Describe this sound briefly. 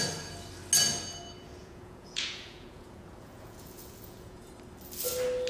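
Sparse found-object percussion.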